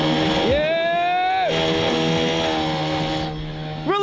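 Small outboard motor running on an inflatable dinghy, churning the water, with a loud rising tone about a second in that holds for about a second.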